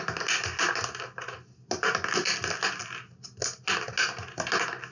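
Die-cut cardboard game tokens being punched out of their punchboard by hand: an irregular run of about a dozen sharp snaps, with a short pause about a third of the way in.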